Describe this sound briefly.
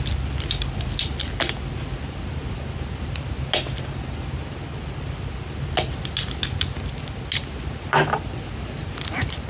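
Scattered sharp clicks and taps of glass nail polish bottles and their caps being handled.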